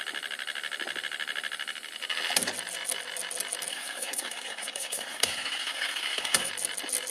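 A cassette player's tape mechanism switched on with a sharp click, then running: a steady motor whir with fast, even ticking and a few louder mechanical clicks.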